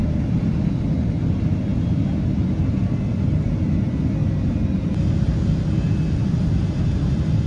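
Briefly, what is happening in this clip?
Boeing 777-300ER cabin noise: a loud, steady, deep rumble of engines and airflow heard from inside the cabin.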